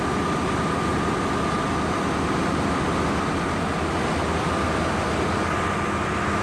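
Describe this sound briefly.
Three-phase 380-volt hermetic compressor of a bridge air-conditioning unit running, a loud steady machine hum with a constant high whine over it.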